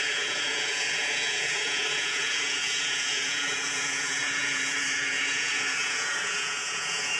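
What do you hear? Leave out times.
The twin Pratt & Whitney Canada PW545B turbofans of a Cessna Citation XLS business jet running at taxi power: a steady jet whine with several high tones over a rushing noise.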